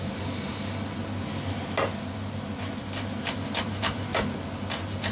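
Kitchen knife slicing a thick-skinned chili pepper on a cutting board: short sharp taps start about two seconds in and then come about three a second. The blade breaks through the tough skin with a light crunch rather than cutting softly, which the cook takes as a sign that the knife is not sharp enough. A steady hum runs underneath.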